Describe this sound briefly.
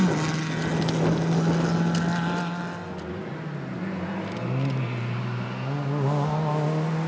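Fiat Cinquecento rally car's engine at full throttle, rising in pitch through each gear and dropping sharply at every upshift.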